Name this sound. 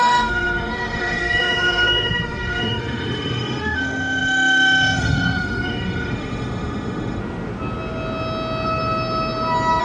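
wind instrument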